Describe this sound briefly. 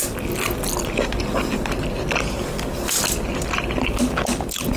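Close-miked biting and chewing of fried chicken lollipops in sticky sauce: irregular crunches and wet mouth clicks, with sucking and smacking as the sauce is licked off the fingers and the bone.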